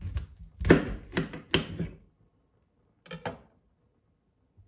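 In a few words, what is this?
spice grinder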